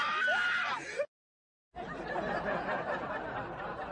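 A high voice cries out for about a second and cuts off into a moment of dead silence, then a dense blur of laughing and chattering voices.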